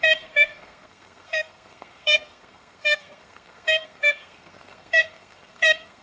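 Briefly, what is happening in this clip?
Ivory-billed woodpecker calling.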